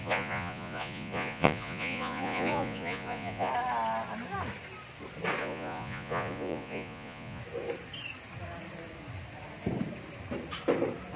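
Wood fire of glowing embers and logs giving a few sharp pops, the loudest about one and a half seconds in. A steady high whine runs under it.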